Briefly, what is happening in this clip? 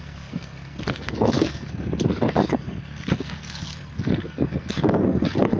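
Engines of six-wheeled all-terrain vehicles running under load with a steady low hum while a vehicle that has broken through the ice is pulled out by cable.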